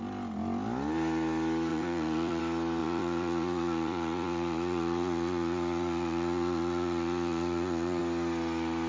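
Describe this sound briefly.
Bajaj Pulsar NS160's single-cylinder engine running as the bike is ridden.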